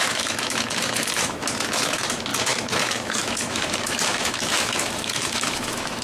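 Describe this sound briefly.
Plastic bag of sunflower seeds crinkling as it is handled: a continuous dense crackle of many small clicks.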